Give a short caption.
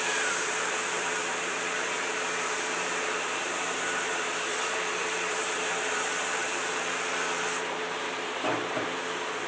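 Handheld electric rotary sander with a foam-backed sanding disc running steadily against a surfboard: a motor whine over a sanding hiss.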